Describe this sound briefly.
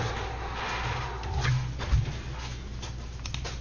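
Light clicking and handling noises at a desk.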